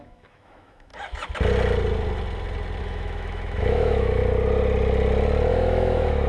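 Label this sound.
motorcycle engine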